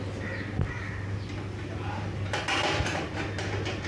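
Metal clicks and clinks of a screwdriver and screw against the steel PC case at the power supply's mounting hole: one sharp click about a second in, then a quick cluster of louder clinks near three seconds.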